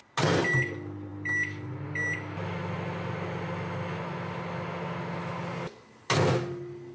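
Microwave oven: the door shuts with a thud, three short keypad beeps follow, then the oven runs with a steady hum. The hum cuts off about five and a half seconds in, and loud door clunks follow near the end.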